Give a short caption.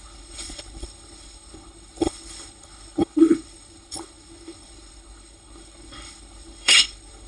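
A few sharp, separate clinks of a metal fork against a plate while someone eats.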